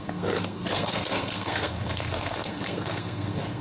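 Plastic snack bag crinkling and crackling as it is handled, in irregular bursts that are loudest about a second in.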